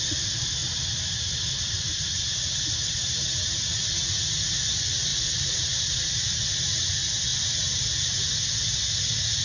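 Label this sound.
insects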